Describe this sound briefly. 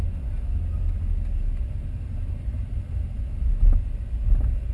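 Low, steady rumble inside the cabin of a Ford Fiesta 1.6 TDCi four-cylinder diesel on the move.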